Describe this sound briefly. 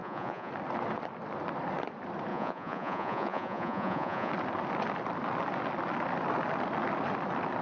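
Steady rain falling, a dense even hiss with many close, sharp drop hits scattered through it.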